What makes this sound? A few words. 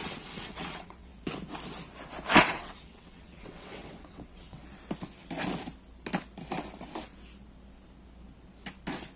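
puzzle pieces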